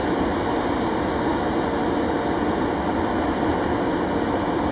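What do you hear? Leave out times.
FS E633 'Tigre' electric locomotive hauling a disabled Trenord MDVC train slowly past.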